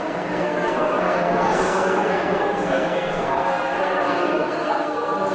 Muzej norosti, Museum des Wahnsinns, Trate, Slovenia - with clogs, walking the yellow colored hallway
Zgornja Velka, Slovenia, 20 June 2015